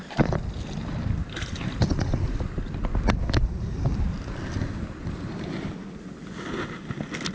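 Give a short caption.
A small hooked largemouth bass splashing at the water's surface.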